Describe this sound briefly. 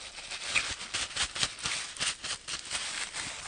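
Thin paper napkin rustling and crinkling as it is handled and crumpled between the hands, a quick irregular run of small crackles.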